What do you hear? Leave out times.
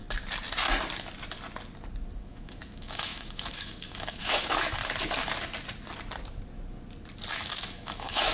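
Trading-card pack wrappers being torn open and crinkled by hand, with cards being handled and sorted between them.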